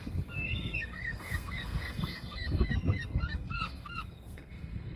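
A flock of gulls and geese calling: many short, hooked squawks in quick succession, thickest from about a half to four seconds in, over a low rumble.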